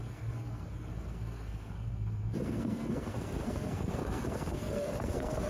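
Outboard motor on a jon boat running at speed across the water, with wind noise on the microphone. About two and a half seconds in the sound cuts abruptly to a louder, noisier pass, where the engine's whine rises slightly over the rush of spray.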